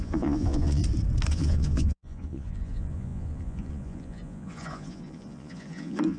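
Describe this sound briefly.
Wind rumbling on the microphone and small waves slapping against a kayak, with a few short knocks from handling the fishing rod and reel.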